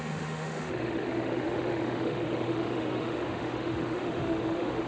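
Steady hum of aircraft running at the airport, with a constant mid-pitched tone over a low drone. The sound changes abruptly about a second in.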